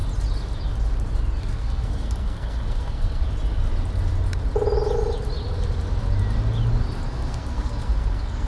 all the mornings of the ... - apr 3 2013 wed